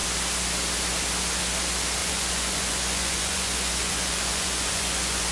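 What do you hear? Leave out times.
Steady hiss with a low electrical hum underneath: the recording's own noise floor, with no other sound.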